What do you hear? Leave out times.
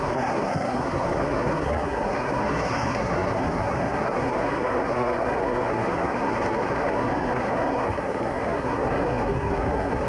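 A pair of British Rail Class 37 diesel locomotives, with English Electric V12 engines, running past while hauling a binliner train of waste containers: a steady, continuous sound of engines and rolling wheels.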